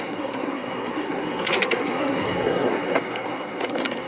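1995 Ford Ranger's 2.5 L four-cylinder engine, heard from inside the cab, pulling the truck away from a stop and rising in pitch as the revs climb. A brief cluster of clicks comes a little under two seconds in.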